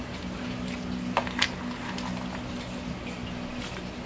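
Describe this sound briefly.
Raw shrimp dropped with metal tongs into a pot of boiling seafood broth, with a few short clicks and splashes.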